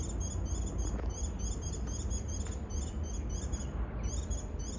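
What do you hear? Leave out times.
A dense chorus of insects chirping in rapid, high-pitched pulses, with a few brief gaps, over a steady low rumble.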